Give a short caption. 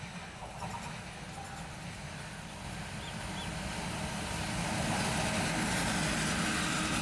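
WAG-7 electric locomotive hauling a loaded rake of covered freight wagons, the rumble of its wheels growing louder as it draws close.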